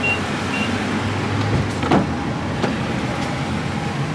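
Three short high beeps from a Nissan Murano's chime in the first second, then a car-door thunk about two seconds in and a fainter knock soon after, over steady outdoor background noise.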